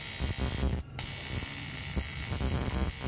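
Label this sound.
welding arc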